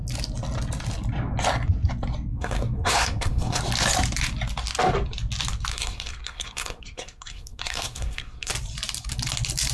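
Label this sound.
card pack wrapper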